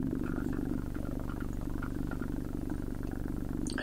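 Pause between sentences: a low steady hum under faint room noise.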